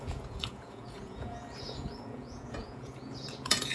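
Metal spoon scraping and clinking against a glass plate as food is scooped up, with small scattered clicks and one louder clink a little before the end.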